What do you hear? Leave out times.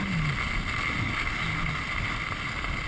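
Steady rush of wind and skis sliding over packed snow, picked up by a chest-mounted GoPro HD Hero camera during a fast downhill ski run.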